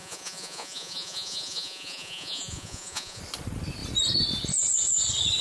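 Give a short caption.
Songbirds singing.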